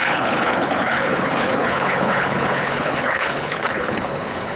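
Skateboard wheels rolling on rough asphalt, a steady rumble with a brief louder scrape about three and a half seconds in.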